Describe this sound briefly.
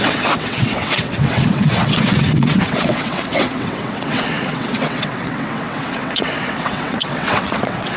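A pit bull playing at a pile of packed snow, with snow crunching under its paws and jaws and a few short, low growls.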